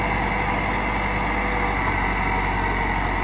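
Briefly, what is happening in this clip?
Massey Ferguson 375 tractor's four-cylinder diesel engine running steadily under load while it drives a rotavator through the soil. It grows gradually quieter as the tractor moves away.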